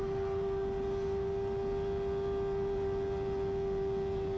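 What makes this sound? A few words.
motorcycle engine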